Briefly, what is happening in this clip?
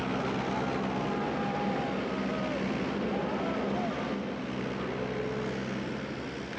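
Caterpillar 302.7D mini excavator's diesel engine running steadily as the machine slews and works its arm.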